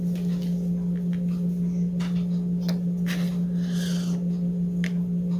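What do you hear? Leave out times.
A steady low hum with a fainter steady tone above it, and scattered faint light clicks of tweezers picking up and placing small stick-on gems.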